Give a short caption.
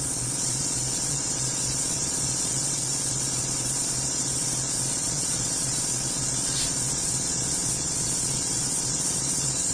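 Airbrush spraying paint onto a motorcycle wheel: a steady airy hiss over a low hum.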